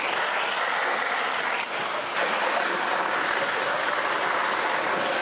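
Steady, loud rushing noise of firefighting: a fire engine pumping water through hose lines onto a house fire, with the water streams spraying.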